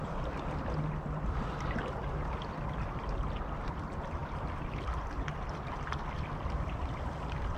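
Steady, faint rush of a river's flowing water, with a few faint ticks.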